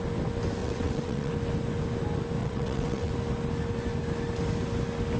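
Small Tohatsu 9.8 hp tiller outboard motor running steadily at speed with an even whine, over the rush of water and wind past the boat.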